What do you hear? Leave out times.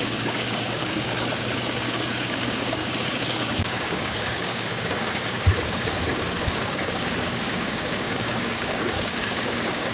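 Running water trickling steadily into a garden pond, with a few brief low thumps.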